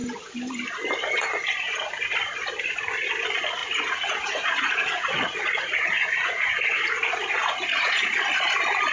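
Water pouring from a hose into a shallow tarpaulin-lined pond, splashing steadily on the surface; the splashing grows louder about half a second in.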